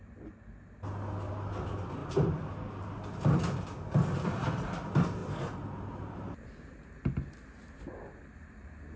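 Oven door pulled open and the baking tray handled: several sharp metal clunks and knocks, the loudest about three seconds in, over a steady background noise, then a single click near the end.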